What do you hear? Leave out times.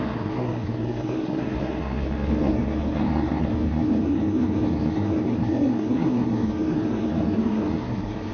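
Robinson piston helicopter's engine and rotor running close by while it hovers low over the pad, a loud steady drone.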